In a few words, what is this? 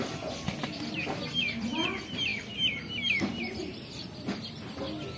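bird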